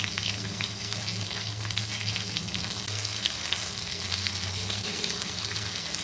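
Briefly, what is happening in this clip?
Green chillies sizzling in hot oil in a metal kadai, a steady frying hiss with many small pops.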